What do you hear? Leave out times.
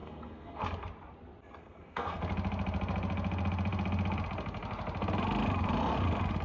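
A small automatic scooter's engine being kick-started.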